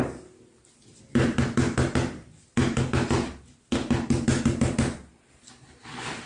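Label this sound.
cup tapping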